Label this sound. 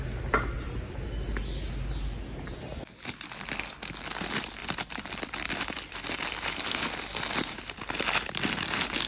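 rustling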